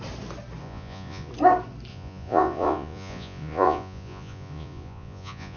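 Small fluffy dog barking four short times: one bark about one and a half seconds in, a quick pair about a second later, and a last bark about three and a half seconds in.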